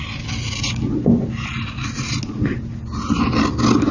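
Sharp Kai fabric scissors cutting through four layers of cotton quilting fabric, faint snipping with one louder click a little after a second in.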